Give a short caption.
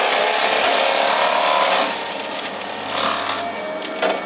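Excavator-mounted mulcher head shredding shrubs and brush: a loud, rough grinding full of crackling snaps as the wood is chewed up. It swells and eases off several times as the head is pushed in and lifted.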